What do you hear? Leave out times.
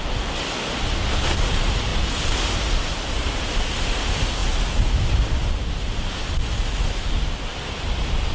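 Rough sea surf breaking and washing continuously, with heavy wind buffeting on the microphone.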